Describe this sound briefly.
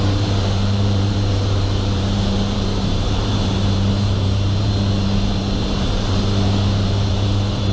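Steady drone of the jump plane's engines and propellers heard from inside the cabin.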